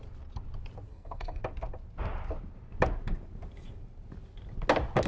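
Light handling noises of wiring being routed and tucked under a vehicle's carpet and plastic trim: scattered sharp clicks, a short rustle about two seconds in, and a few louder clicks near three seconds and near the end.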